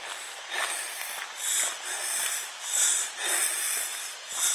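A person breathing close to the microphone: short, hissing breaths about one a second over a faint steady hiss.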